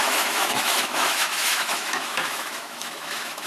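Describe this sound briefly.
Paper towel rubbing and rustling over the Vega 56 GPU die as old thermal paste is wiped off, with many small clicks and scrapes.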